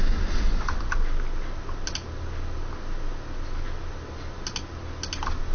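A handful of separate clicks and taps on a computer keyboard and mouse, a few seconds apart, over a faint steady low hum.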